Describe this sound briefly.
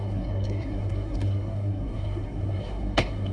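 Cut squid cooking in its own juices in a stainless steel pot, stirred with a wooden spoon: wet bubbling and squishing, with scattered sharp knocks of the spoon against the pot. A steady low hum runs underneath.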